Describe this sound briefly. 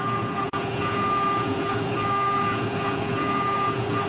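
CNC engraving machine spindle running with a steady whine while its cutter engraves a steel plate.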